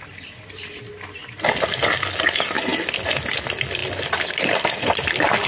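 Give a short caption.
Pieces of mrigal fish sizzling and crackling as they fry in hot oil in an iron wok. The sizzle comes and goes with abrupt changes.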